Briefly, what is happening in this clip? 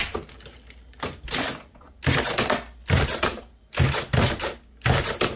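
Redcat Sixty-Four RC lowrider hopping.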